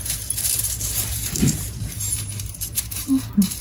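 Light clinking and rustling of thin metal chains being untangled by hand, in scattered small clicks over a low steady hum.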